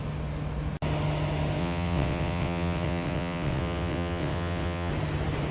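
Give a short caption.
Steady outdoor background noise.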